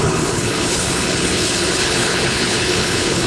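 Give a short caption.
John Deere 6930 tractor's six-cylinder diesel engine running steadily under load while pulling a four-furrow reversible plough.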